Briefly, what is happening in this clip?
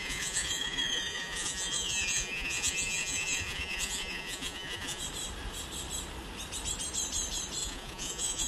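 Several small birds chirping and whistling throughout.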